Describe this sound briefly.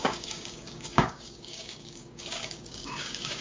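Hard clear-plastic organizer case handled and unwrapped by hand: a run of sharp plastic clicks and knocks, some against a wooden tabletop.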